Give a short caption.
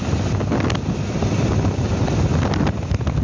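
Wind buffeting the microphone of a moving motorcycle at highway speed, a steady low rumble with a few brief clicks.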